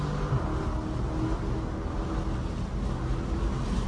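Muffler-deleted 6.4-litre HEMI V8 of a Dodge Challenger SRT 392, heard from inside the cabin while driving, with a deep exhaust rumble. A steady engine tone stops about half a second in, and the low rumble carries on.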